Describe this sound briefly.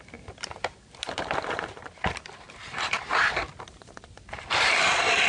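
Foil wrappers of Kinder Surprise chocolate eggs and their plastic tray crinkling and rustling as the eggs are handled and one is pulled out. The crinkling comes in several bursts with small clicks between.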